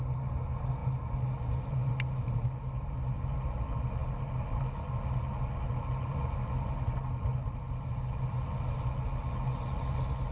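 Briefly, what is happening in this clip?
Steady, loud wind rumble on a GoPro microphone mounted on a road bicycle while riding.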